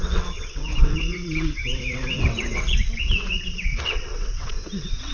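Open-country ambience: small birds chirping in quick high notes and insects trilling, with distant voices underneath.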